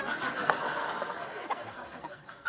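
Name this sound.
audience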